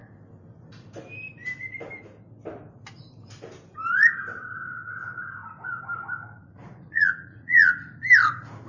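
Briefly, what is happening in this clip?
White-rumped shamas calling in courtship: short whistled notes and fast rattling trills, broken by pauses and a few sharp clicks, ending in a loud run of rapidly repeated notes.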